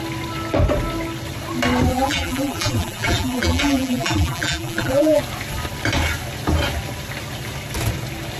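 Steak sizzling steadily in a hot grill pan, with irregular clinks and scrapes of a metal spoon against the pan from about half a second in through the middle.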